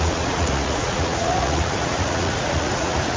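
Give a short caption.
Steady rain falling on a street, with vehicles driving through the wet.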